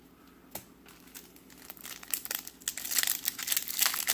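A red foil trading-card pack wrapper crinkles as it is handled, from about two seconds in, growing busier from about three seconds. Before that there are only a few faint clicks of cards being handled.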